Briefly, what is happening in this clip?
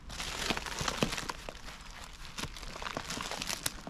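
Cellophane wrapping on a deflated inflatable kayak crinkling and crackling as it is handled, with many irregular small clicks.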